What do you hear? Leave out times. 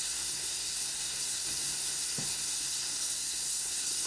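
Mushrooms, onions and red peppers sizzling in fat in a hot pan: a steady hiss. A few faint taps of the silicone spatula against the pan as the food is scooped out.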